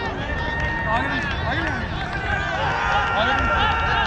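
Players' voices calling out across an open cricket ground, heard through a wicketkeeper's helmet-mounted camera, over a steady low rumble of wind and movement on the camera.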